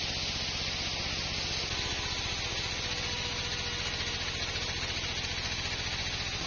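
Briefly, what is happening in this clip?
Band sawmill running steadily, its blade cutting lengthwise through a teak log: a low machine hum under a steady sawing hiss.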